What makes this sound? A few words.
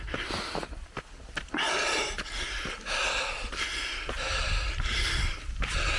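footsteps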